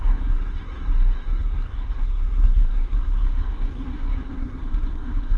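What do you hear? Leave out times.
Yamaha dirt bike engine running steadily while riding over a gravel track, with heavy wind rumble on the bike-mounted microphone.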